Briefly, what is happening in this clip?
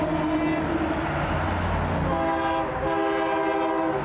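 Truck air horns blowing three long blasts as convoy trucks pass.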